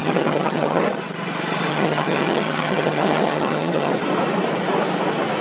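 Mahindra tractor's diesel engine running steadily as the tractor drives along the road, a constant low drone.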